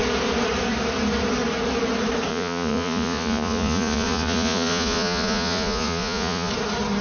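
Honeybees buzzing, a steady hum of many wingbeats, as they swarm over honey set out for them to feed on.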